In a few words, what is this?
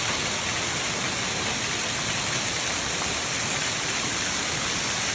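hail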